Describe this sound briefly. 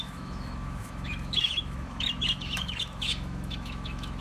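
A flock of budgerigars chattering.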